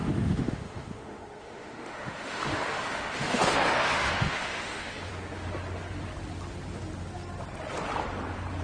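Small waves lapping onto a beach of coral rubble and pebbles. One wash swells up about three and a half seconds in and fades, and a smaller one follows near the end, with a low rumble at the very start.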